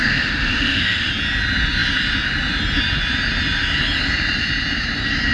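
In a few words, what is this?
zip line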